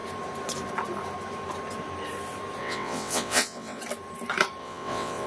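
Hands working a steel ruler and marker over a newspaper pattern sheet: a few short rustles, scrapes and taps, the loudest about three and a half seconds in. A faint steady whine runs underneath.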